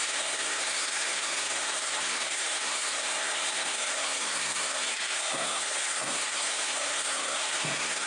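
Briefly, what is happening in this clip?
Steady sizzling hiss of ground venison and sausage frying in a pan.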